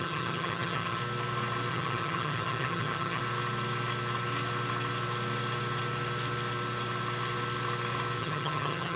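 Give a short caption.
Aquarium pump humming steadily, with a low mains-type drone, a few fixed higher tones and a light hiss over it.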